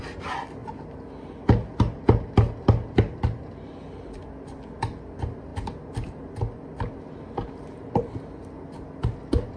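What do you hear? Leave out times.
Large kitchen knife cutting and chopping raw chicken on a wooden cutting board.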